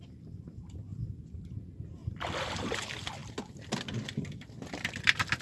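A hooked Spanish mackerel splashing and thrashing at the side of a small wooden boat as it is hauled in on a handline and lifted aboard, with a run of sharp slaps toward the end.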